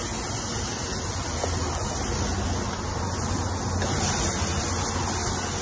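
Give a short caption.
Pork and chicken pieces sizzling in a hot oiled grill pan on a gas side burner.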